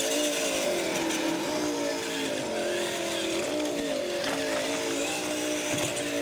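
Radio-controlled monster trucks racing on concrete, their motors whining with a pitch that rises and falls with the throttle, over the hiss of tires on the pavement.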